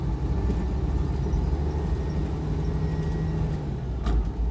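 Semi-truck engine running, heard from inside the cab as a steady low rumble. A short click sounds about four seconds in.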